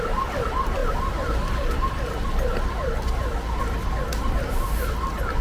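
Ambulance siren sounding in a fast repeating yelp, each cycle a quick downward sweep in pitch, about two to three a second, over a low steady rumble.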